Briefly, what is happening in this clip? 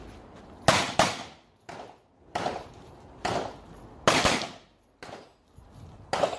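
Pistol shots fired in an IPSC course of fire: about a dozen sharp cracks in singles and quick pairs, spaced by short gaps as the shooter moves between positions.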